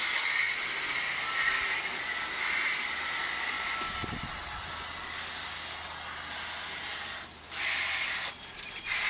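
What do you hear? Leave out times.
Hose-end coil-cleaner spray gun hissing as it shoots a jet of water and cleaner into a heat pump's outdoor coil. The spray starts and stops several times with short breaks.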